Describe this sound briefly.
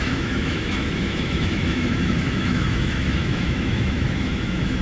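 Intermodal freight train of pocket wagons rolling past under braking: a steady rumble of wheels on rail.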